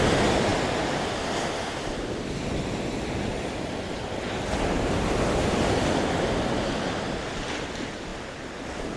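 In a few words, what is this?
ocean waves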